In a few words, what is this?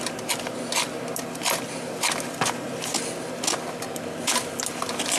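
pliers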